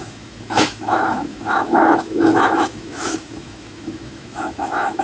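Felt-tip pen writing on a sticky-note pad: a faint series of short strokes across the paper with brief pauses between letters.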